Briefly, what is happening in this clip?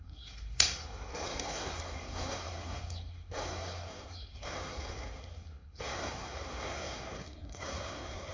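A row of standing matchsticks igniting one after another.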